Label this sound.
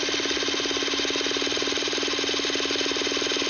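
cordless drill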